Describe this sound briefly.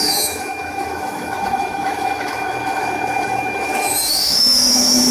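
CNC router milling a wooden sheet: a steady spindle whine under a high screech from the cutter.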